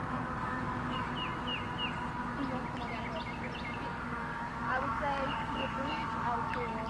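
Small birds chirping in short, quick repeated calls, in two bouts, over a steady low background hum.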